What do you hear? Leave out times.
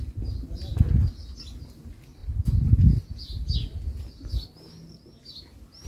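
Small birds chirping and twittering in short, repeated high notes.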